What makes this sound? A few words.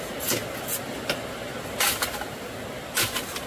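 knock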